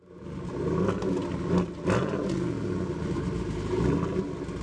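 Chevy Silverado V8 running through its exhaust and being revved, rising and falling in pitch, with the loudest blips about two seconds in.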